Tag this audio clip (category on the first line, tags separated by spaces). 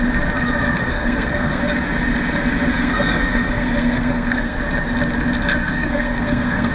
Soundscapes > Nature
natural-soundscape raspberry-pi sound-installation